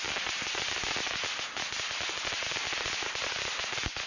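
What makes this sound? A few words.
firework fountain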